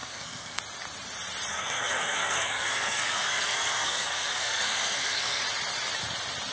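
Grated carrots frying in hot ghee in a kadai, sizzling as liquid milk is poured over them from a plastic pouch, with steam coming off. The sizzle grows louder about a second in and eases off near the end.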